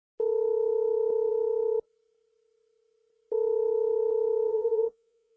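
Telephone ringback tone, heard while a call rings out: two long, steady beeps of about a second and a half each, with the same tone continuing faintly between and after them.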